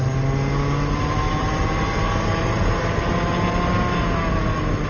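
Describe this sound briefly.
Cadet go-kart engine heard from on board, its pitch climbing as the kart accelerates and falling as the driver lifts for corners.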